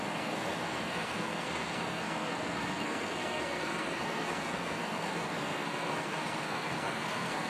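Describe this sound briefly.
Ship's engine room machinery running: a loud, steady, even din with a few faint constant hum tones underneath, unchanging throughout.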